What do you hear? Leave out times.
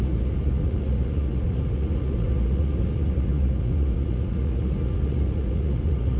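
Steady low rumble of a Boeing 737-800 on the ground, heard inside its flight deck, with a faint steady whine riding above it.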